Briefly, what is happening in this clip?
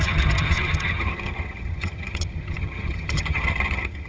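Downhill mountain bike rattling and rumbling over a rough dirt forest trail, heard from a camera mounted on the rider or bike.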